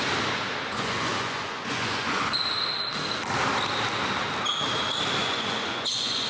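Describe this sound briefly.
Basketball bouncing on a hardwood gym floor during a one-on-one game, echoing in the hall.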